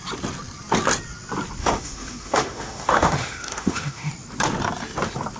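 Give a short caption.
Footsteps on a bamboo footbridge: an irregular series of knocks from the bamboo slats under each step.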